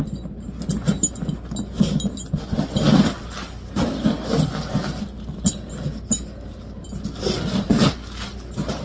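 A leather Dooney & Bourke drawstring bucket bag being handled: its metal strap clasp and hardware click and clink again and again, with leather rubbing and rustling in between.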